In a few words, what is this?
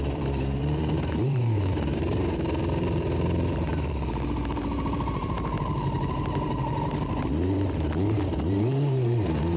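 motorbike engine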